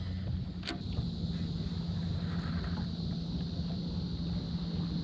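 Electric trolling motor on a bass boat running with a steady low hum, and a single sharp click about half a second in.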